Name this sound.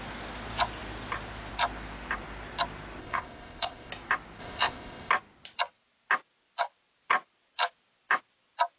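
clock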